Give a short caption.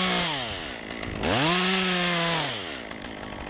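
Petrol chainsaw worked in repeated short bursts.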